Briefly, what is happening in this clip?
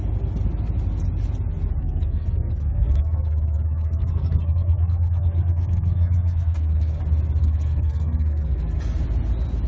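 Engine and road noise heard from inside a moving vehicle's cab.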